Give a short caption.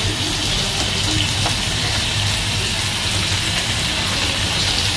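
Diced raw chicken breast sizzling in butter with ginger, garlic and dried chillies in a hot non-stick pan: a steady frying hiss with a faint click or two.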